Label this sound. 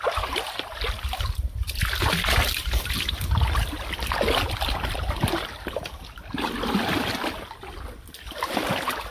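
water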